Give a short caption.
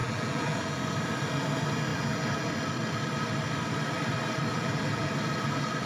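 Small gas brazing torch burning with a steady hiss while its flame heats a copper refrigerant line at a refrigerator compressor joint.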